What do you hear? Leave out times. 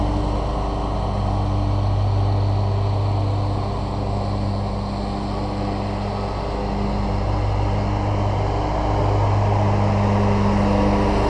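Scag Cheetah zero-turn riding mower running steadily with its blades cutting grass, a continuous engine hum.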